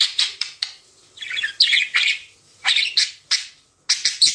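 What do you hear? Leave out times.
A budgerigar chattering close by.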